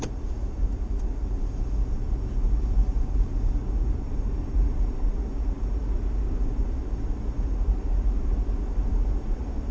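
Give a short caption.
Steady low rumble of a car driving on a wet road, engine and tyre noise heard from inside the cabin.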